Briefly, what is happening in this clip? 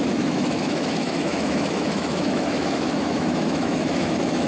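Airbus EC130 B4 helicopter on the ground at idle after landing: a steady turbine whine under the whir of the turning main rotor and Fenestron tail rotor.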